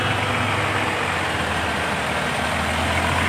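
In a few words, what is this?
truck engine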